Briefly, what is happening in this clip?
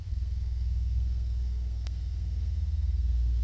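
Cordless drill with a twist bit boring into a van's ribbed sheet-steel roof, running steadily under load with a deep rumble through the roof panel.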